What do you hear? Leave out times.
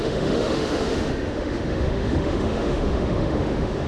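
Ocean surf washing and breaking against sea-cliff rocks, a steady rush of water, with wind on the microphone.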